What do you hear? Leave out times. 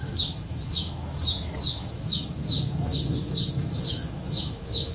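A small bird calling over and over.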